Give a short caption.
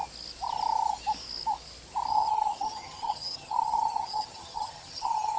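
Bush ambience: a bird calls over and over at an even pace, a longer note alternating with shorter ones, over a high steady trill.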